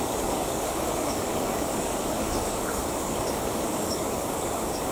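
Steady low outdoor rumble of wind on the microphone, with faint short high chirps about once a second.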